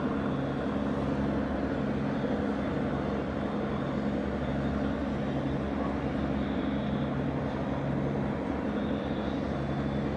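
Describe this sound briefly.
Steady low drone of ships' diesel engines working across harbour water, with a faint regular pulsing in the hum.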